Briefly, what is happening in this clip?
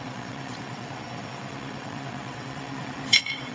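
A steady low electrical hum, like a running kitchen appliance, goes on at an even level.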